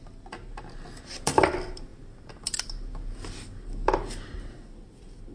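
Flush cutters snipping thin wire: two sharp metallic snips, about one and a half seconds in and again about four seconds in, each with a brief ring, and a lighter double click between them.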